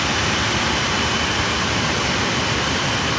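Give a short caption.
Steady machinery and ventilation drone inside a ship's engine control room, the running engine-room machinery and air conditioning blending into one even noise with a faint high whine on top.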